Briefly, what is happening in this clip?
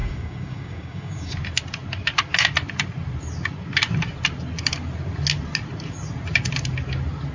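Irregular light clicks and clacks of small toy cars being handled.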